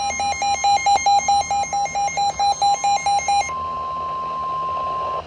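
Weather alert radio sounding a warning alarm. It gives rapid shrill beeps at about five a second, and about three and a half seconds in switches to a steady single tone held for nearly two seconds. That tone is the National Weather Service warning alarm tone that comes just before a severe thunderstorm warning is broadcast.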